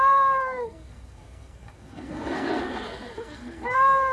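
A black cat meows twice, about four seconds apart. Each call is drawn out and holds its pitch before dropping at the end, sounding like the Japanese word 'san'. A brief, softer noisy stretch falls between the two meows.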